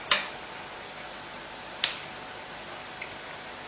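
Two short, sharp clicks about a second and a half apart, mouth sounds of someone eating a piece of bread, over near silence.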